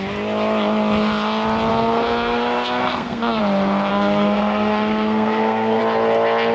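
Peugeot 306 S16 rally car's four-cylinder engine pulling hard at high revs, its pitch climbing slowly, with a quick drop in pitch about three seconds in as it shifts up a gear, then climbing again.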